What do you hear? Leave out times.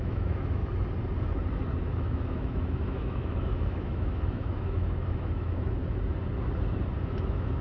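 Steady road noise inside a car cruising on a highway: a deep, even drone of tyres and engine.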